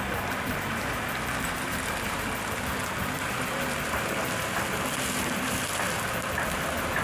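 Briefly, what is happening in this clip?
A Toyota Venza crossover's engine and tyres on tarmac as it drives up and pulls to a stop.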